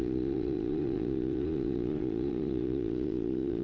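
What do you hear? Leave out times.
A motor running at a constant speed: a steady hum of several held tones.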